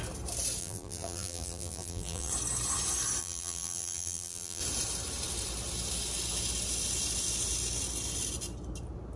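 Dry rice poured from a plastic cup into a glass jar: a steady hiss of grains streaming in and rattling against the glass. It starts about two seconds in, is loudest early in the pour, then eases off before stopping near the end. A light click comes at the very start.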